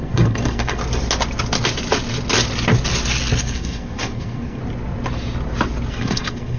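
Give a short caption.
Crinkling and tearing of trading-card box and pack packaging, with scattered light clicks and taps as cards are handled on a table.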